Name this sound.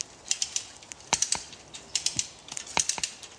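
hand winch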